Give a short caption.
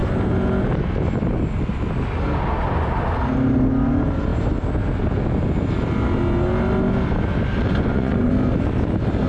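Honda car's engine revving hard, its pitch climbing and dropping back again and again as the car accelerates and backs off through the cones, over a steady road rumble.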